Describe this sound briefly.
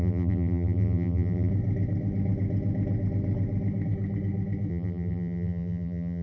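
A 1966 Ford Falcon's 200 cubic-inch straight-six idling steadily, heard at the tailpipe through split Hooker headers and two Flowmaster mufflers.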